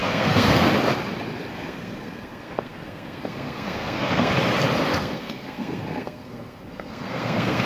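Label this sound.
waves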